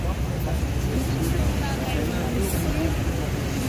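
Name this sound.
vehicle engine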